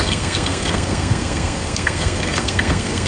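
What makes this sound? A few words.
cat chewing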